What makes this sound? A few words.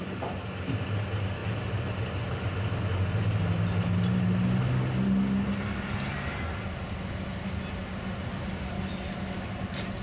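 vehicle engine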